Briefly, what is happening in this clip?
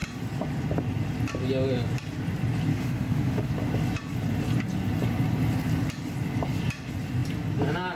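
Pieces of meat sizzling as they fry in oil in a nonstick pan, with a wooden spatula stirring them and scraping and knocking against the pan over and over.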